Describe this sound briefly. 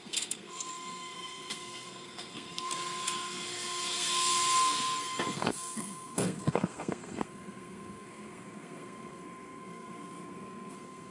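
Automatic tunnel car wash machinery running.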